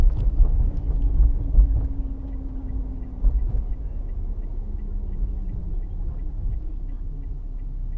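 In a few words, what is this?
car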